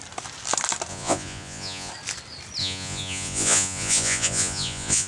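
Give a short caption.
Dry leaf litter and twigs crackling and rustling underfoot in a string of short, uneven crackles.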